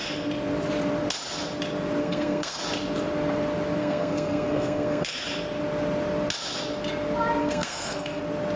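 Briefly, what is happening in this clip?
A blacksmith's hand hammer striking a red-hot metal disc held in tongs on an anvil.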